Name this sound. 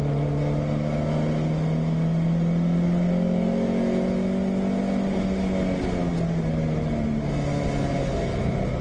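car engine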